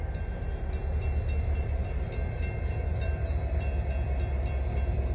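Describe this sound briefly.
Two EMD SD60E diesel locomotives running slowly by with a steady low rumble.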